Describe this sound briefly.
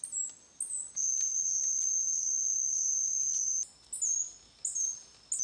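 Woodland insect and bird sounds.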